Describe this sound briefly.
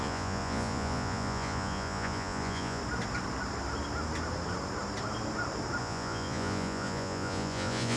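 Outdoor summer ambience: a steady high-pitched insect drone.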